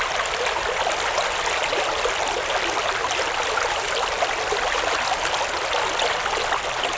Soundscapes > Nature
FX River 02
Recorded at Jacobsburg State Park in PA.
creek, brook, babbling, stream, water, river